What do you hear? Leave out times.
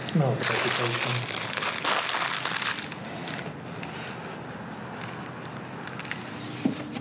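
Aerosol spray can spraying paint in several separate bursts.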